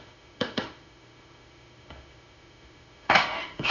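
A spoon clicking lightly against a plastic powder tub a few times, then near the end a louder clatter of kitchen utensils being handled on the countertop.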